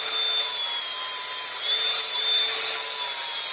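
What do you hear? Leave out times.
Grinder beveling the ends of steel tubes, its motor whining steadily with brief dips.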